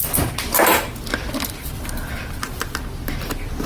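Three or four short metal scrapes in the first second as a stainless steel screw-down watch case back is handled and turned by hand, then faint handling noise.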